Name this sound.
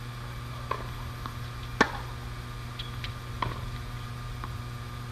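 tennis ball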